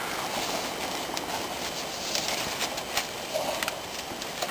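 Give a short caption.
Scattered snaps and crackles of twigs and dry branches as a person crawls into a shelter of piled brushwood, over a faint steady background hiss.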